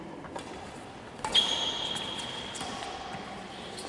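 Badminton rackets striking a shuttlecock during a rally in a large hall: a few sharp hits. The loudest comes about one and a half seconds in and is followed by a high ringing tone lasting about two seconds.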